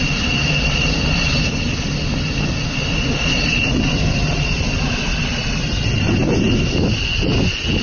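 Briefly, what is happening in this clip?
Flight-line noise of jet turbines: a steady high whine over a rushing hiss, with gusts of wind buffeting the microphone.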